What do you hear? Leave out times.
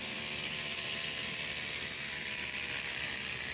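Miniature steam railroad speeder running on its track, its one-cylinder single-acting steam engine driving the wheels. It makes a steady, fast mechanical whir with a high hiss.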